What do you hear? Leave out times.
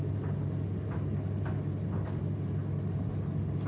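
Indesit IDC8T3 8 kg condenser tumble dryer running mid-cycle: a steady low hum from the motor and turning drum, with scattered light clicks.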